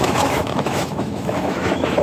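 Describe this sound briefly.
Notebooks being pushed one at a time into a fabric backpack: irregular rustling, scraping and soft knocks of paper covers against the bag's fabric as it is handled.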